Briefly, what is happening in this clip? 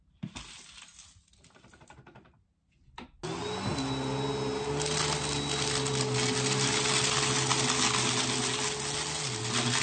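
Bagless upright vacuum cleaner running on a shaggy rug, sucking up crunchy debris that crackles and rattles into the canister.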